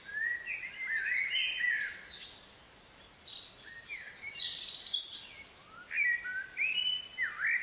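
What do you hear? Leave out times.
Small birds chirping and calling in spells of quick, sliding notes, with short quieter lulls in between.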